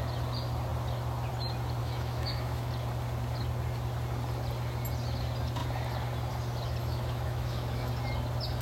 Soundscapes > Nature
Rich morning, soundscape 04/14/2023
farm, morning, ambience